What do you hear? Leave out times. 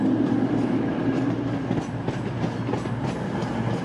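A passenger train running into a station with a steady rumble and hum. After a dip, a train's coaches pass close by, their wheels clicking over rail joints in quick clusters.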